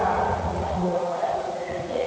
The Funny Farm, Meaford, ON, Canada - Lydia Lunch
An excerpt from Lydia Lunch's closing set at Electric Eclectics Festival, as heard from a tent about 200m from the stage, with a 1-second echo off the hills nearby. Zoom H2n with post EQ + volume tweaks.